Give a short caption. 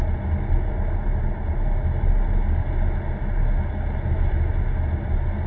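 Steady engine and road noise inside a moving car's cabin, with a constant low rumble.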